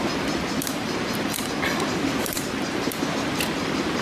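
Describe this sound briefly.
Shallow stream running steadily over rocks, with scattered sharp clicks and knocks of stones and sticks being handled and set down.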